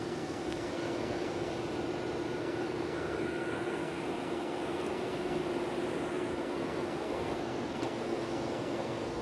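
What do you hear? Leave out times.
Clicks and knocks of the pickup's door and keys.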